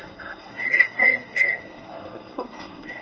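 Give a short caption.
Whistling: a string of short whistled notes, mostly held on one pitch with a few dips lower. Several knocks and rustles of things being moved about come in between.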